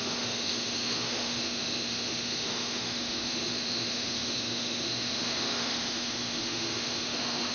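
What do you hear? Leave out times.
Small quadcopter's motors and propellers whining steadily in flight, the pitch wavering slightly as the rotor speeds adjust.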